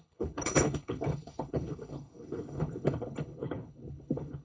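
A busy run of irregular taps, clicks and light rattles of hard objects being handled and shifted about, close to the microphone.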